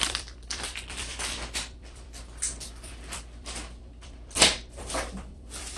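Plastic packaging bag crinkling and rustling in the hands: irregular crackles, with one louder crackle about four and a half seconds in, over a low steady hum.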